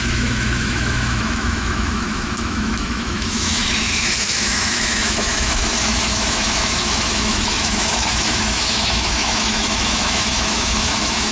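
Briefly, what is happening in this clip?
Bluefish fillets sizzling in hot oil in a cast iron skillet as they are laid in to sear.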